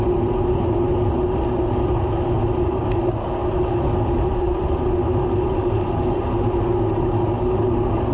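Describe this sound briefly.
Steady wind rush on a bicycle-mounted camera's microphone while riding a road bike at speed, with a low steady hum underneath.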